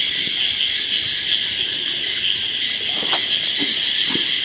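Crickets chirring steadily in a night-time chorus, with a few faint scattered knocks from about three seconds in.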